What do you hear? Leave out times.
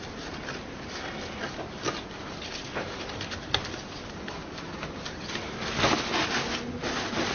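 Cotton fabric rustling and crinkling against a woven bamboo basket as hands tuck and adjust the lining inside it, with scattered small clicks and scrapes. A bird calls faintly in the background.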